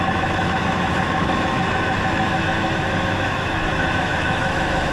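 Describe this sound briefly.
Diesel engine of a wheeled lifting machine idling steadily, with a steady whine over its running.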